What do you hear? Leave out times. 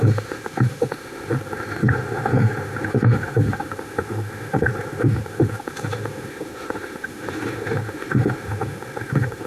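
Irregular knocks and rustling from a person shifting about in a kayak among reeds.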